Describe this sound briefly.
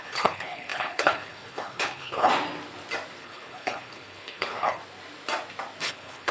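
A perforated metal spatula scraping and clinking against the sides and bottom of an aluminium kadai as onions and green chillies are stirred in oil.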